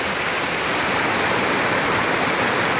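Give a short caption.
The Yauzlar, a mountain stream, rushing down over boulders in small cascades.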